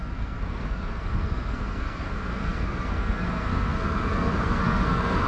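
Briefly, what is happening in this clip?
An intercity passenger train hauled by an EU07 electric locomotive approaching and rolling past while slowing for its stop.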